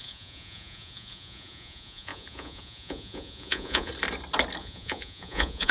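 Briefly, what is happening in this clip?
Keys jangling and clicking in the trunk lock of a 1988 Chrysler Fifth Avenue as the key is worked.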